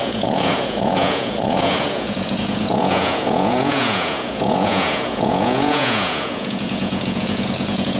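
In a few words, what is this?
chainsaw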